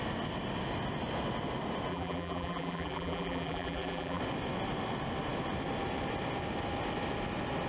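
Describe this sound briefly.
Suzuki GSX-S1000's inline-four engine running at high road speed under heavy wind rush on the microphone.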